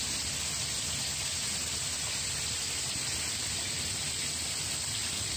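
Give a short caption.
Rain falling steadily: an even, continuous hiss of drops with no breaks or changes in strength.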